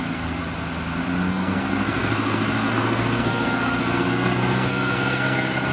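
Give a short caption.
Turbocharged Duramax diesel drag pickup held on the starting line at raised revs, the engine note stepping up a couple of times as it builds boost.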